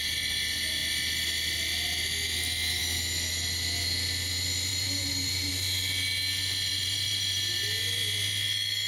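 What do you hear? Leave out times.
Hard-disk spindle motor, driven by a self-oscillating Stingo motor circuit, spinning its platter with a steady low hum under a high whine.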